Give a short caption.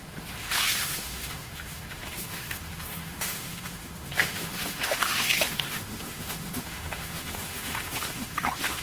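Lake water lapping and trickling at the shore, with scattered crackles of dry leaves and bamboo litter being handled.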